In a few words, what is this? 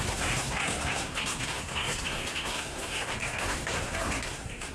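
applause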